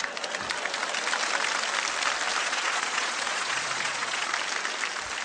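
Audience in a concert hall applauding: many hands clapping steadily.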